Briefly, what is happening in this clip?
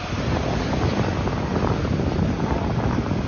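Wind buffeting the microphone over small waves breaking and washing up on a sandy beach, rising and falling in gusts.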